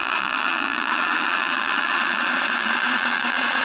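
Gauge 1 model Class 66 diesel locomotive's onboard sound unit playing a steady diesel engine sound through its speaker as the locomotive pushes the snow plough. A low hum joins in about halfway through.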